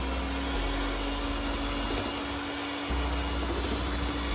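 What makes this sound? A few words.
hand mixer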